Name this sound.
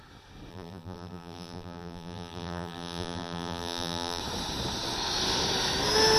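ducted fan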